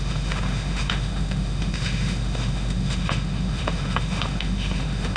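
Sheet of origami paper being folded and pressed by hand: scattered short, sharp crinkles and snaps of the paper, most of them bunched near the end, over a low steady hum.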